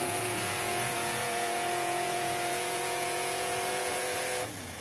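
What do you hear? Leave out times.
Engines of two lifted 4x4 trucks revving hard at sustained high RPM while pulling against each other in a truck pull.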